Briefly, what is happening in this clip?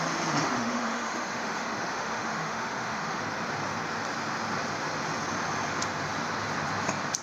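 Steady background noise.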